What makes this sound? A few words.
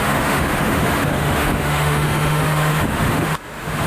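wind and traffic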